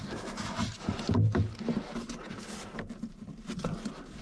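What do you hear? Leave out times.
Irregular knocks, taps and scraping as new air filter elements are handled and pushed into a tractor's air filter housing.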